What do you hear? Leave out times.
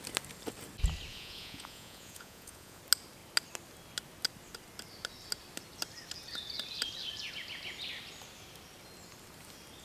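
Wood fire crackling, with scattered sharp pops and snaps from the burning logs and embers. Birds chirp now and then in the background.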